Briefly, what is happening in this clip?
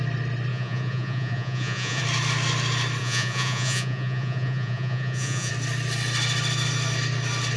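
Bandsaw running with a steady hum.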